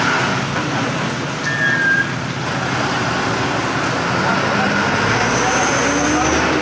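Steady outdoor din of background voices and idling vehicle engines, with a low engine rumble swelling about four and a half seconds in and fading near seven.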